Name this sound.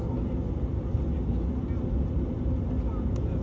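jet engine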